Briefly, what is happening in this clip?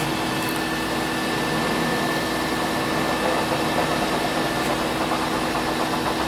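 Volvo EC220EL excavator's diesel engine running steadily with a constant hum while its hydraulic elevating cab is lowered.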